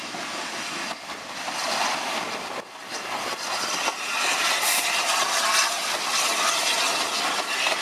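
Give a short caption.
A1 Pacific steam locomotive 60163 Tornado and its train of coaches running past at speed, with the wheels on the rails clattering and some squealing.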